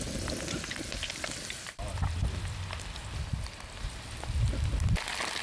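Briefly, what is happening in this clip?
Hot oil in a wok sizzling and crackling with many sharp pops as potato-starch-coated fish fins and tails are dropped in and deep-fry.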